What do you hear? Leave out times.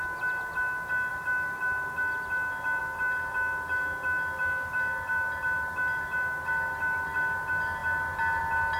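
Railroad grade-crossing warning bells ringing in a steady repeating rhythm.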